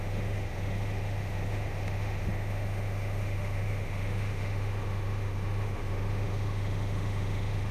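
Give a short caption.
Scania R 420 truck's inline-six diesel engine idling steadily, heard from inside the cab as a low, even hum.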